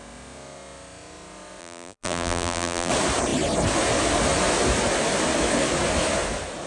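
Floodwater of a river in spate rushing and churning over rapids and a logjam of debris. It is faint at first, cuts out for a split second about two seconds in, comes back much louder, then eases somewhat near the end.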